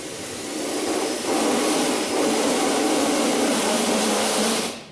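Power drill spinning a reamer bit, grinding out a mounting hole in the vehicle's sheet-metal fender to enlarge it where the snorkel template was slightly out of line. A harsh, steady grinding that gets louder about one and a half seconds in and stops shortly before the end.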